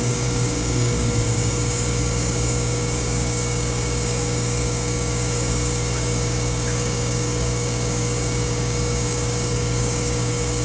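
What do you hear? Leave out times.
Steady electrical hum with several constant tones over a faint hiss, the sound of an aquarium fish room's running equipment.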